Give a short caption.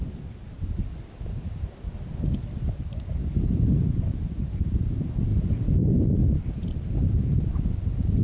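Horse stepping around in sand, its hooves making low thuds that come in several bunches.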